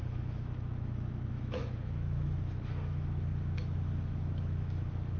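An engine runs steadily in the background with a low, even drone. About four light metallic clicks come roughly a second apart as a screwdriver works on the compressor motor's end cover. The first click is the loudest.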